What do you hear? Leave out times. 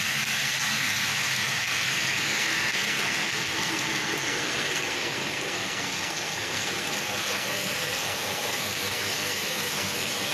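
Model train rolling along the layout's track: a steady hiss and rattle of small wheels on rail, with a few sharp clicks.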